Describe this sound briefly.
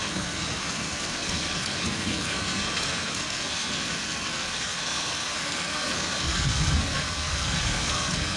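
Steady rain with thunder.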